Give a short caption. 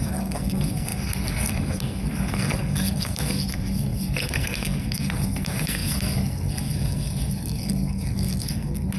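Blocks of gym chalk dusted with holi powder being worked and crushed by fingers.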